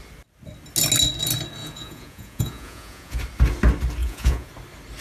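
Workbench handling sounds: a bright clink of small hard objects about half a second in, then a single click and a few soft, low knocks and bumps.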